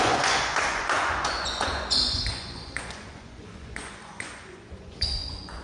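A table tennis rally: the celluloid ball clicks back and forth off rackets and table, about two knocks a second, echoing in the sports hall. Brief high squeaks of sports shoes on the hall floor come between the knocks.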